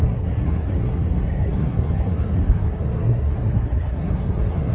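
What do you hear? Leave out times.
Steady low rumble of a heavy goods vehicle's engine and tyres on the road, heard from inside the cab while cruising.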